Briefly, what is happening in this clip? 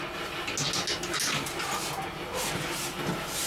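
Wooden folding garden table being unfolded and set up: scattered knocks and clacks of the wooden slatted top and leg frame.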